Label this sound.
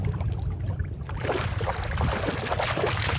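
water splashing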